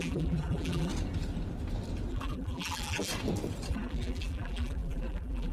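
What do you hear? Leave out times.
Potato chips being bitten and chewed: scattered crunches and crackles, with a few louder crunches standing out among quieter chewing.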